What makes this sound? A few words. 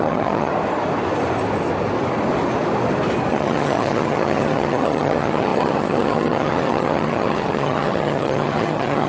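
mine train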